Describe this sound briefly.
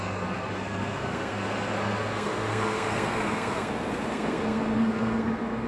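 Steady road traffic noise.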